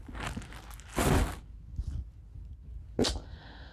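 Clear plastic bag holding skeins of yarn rustling and crinkling as it is handled and set aside, with a short sharp knock a little after three seconds in.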